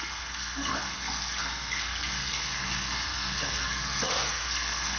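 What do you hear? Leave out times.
Bathroom sink tap running steadily while water is splashed onto the face to rinse off facial cleanser.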